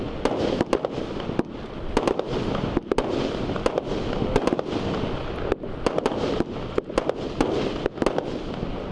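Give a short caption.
Geisha Pyrorebels consumer firework cake firing.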